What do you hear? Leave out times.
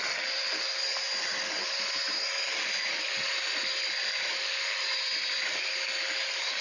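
Electric hand mixer (Miyako) running steadily with a constant whine, its beaters whisking duck eggs and sugar into a foam in a plastic bowl.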